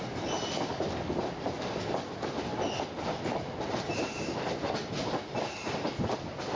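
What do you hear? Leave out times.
Vintage railroad passenger coach riding over the track behind a steam locomotive, heard aboard: a steady loud rattle and clatter of wheels and car body, with short high squeaks now and then.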